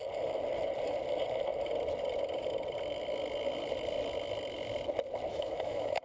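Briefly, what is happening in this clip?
Cyclocross bike ridden fast over rough dirt and grass, heard through a camera mounted on the bike: a steady rushing noise of wind and tyres broken by frequent sharp knocks and rattles as the bike jolts over bumps.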